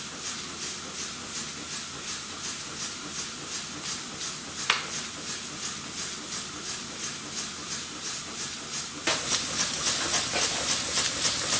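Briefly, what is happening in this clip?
Homemade brass twin-cylinder steam engine running on steam, its exhaust hissing and puffing in a quick, even rhythm.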